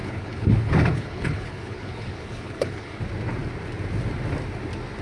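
Car driving on a wet road in the rain, heard from inside the cabin: a steady rumble of tyres and rain, with a short cluster of knocks about a second in and a single click near the middle.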